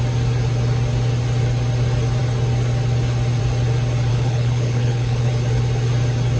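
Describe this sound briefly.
Steady low mechanical hum with an even hiss over it, unchanging throughout: background machine noise such as a fan or heater running.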